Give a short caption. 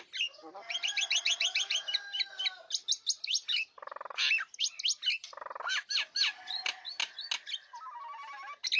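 Female myna (jalak nias) singing energetically: a long, varied string of whistles, quick runs of clicks and harsh chattering notes.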